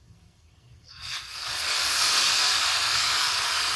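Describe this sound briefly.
Air hissing out through the valve of an 8 oz butane canister as it is bled during refilling.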